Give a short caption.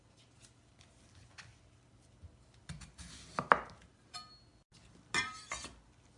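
Chef's knife cutting through a peeled white radish (daikon) and striking the cutting board in a few separate strokes.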